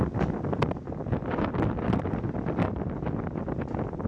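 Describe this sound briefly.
Gusty wind buffeting the microphone, loud and uneven.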